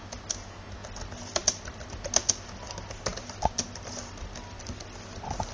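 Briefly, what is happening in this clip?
Keys on a computer keyboard being typed slowly and unevenly, a few scattered keystrokes at a time, over a steady low hum.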